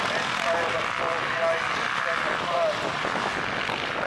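Several motocross bikes racing past, their engines revving with the pitch climbing and dropping.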